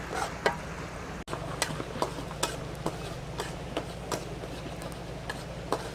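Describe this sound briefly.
Metal spatula scraping and tapping against a steel wok in quick, irregular clicks while minced aromatics fry in hot oil with a light sizzle.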